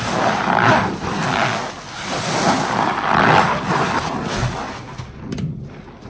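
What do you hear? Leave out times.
Large foam sponge squeezed and kneaded by rubber-gloved hands in thick dish-soap suds.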